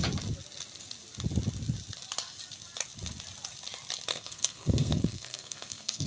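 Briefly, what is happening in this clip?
Small tengra catfish shallow-frying in hot oil in an iron wok: a steady sizzle with quick crackling pops of spitting oil, broken by a few low, muffled bumps.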